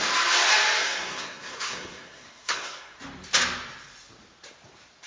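Loose car parts being handled: a knock, then a second or so of rustling and scraping, then a few separate knocks as parts are moved and set down, the sharpest about halfway through.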